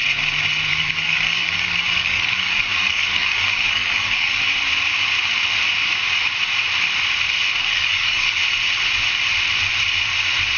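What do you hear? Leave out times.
Honda Civic on a track lap: the engine runs under steady wind and road noise.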